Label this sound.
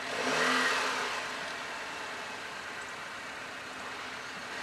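car exhaust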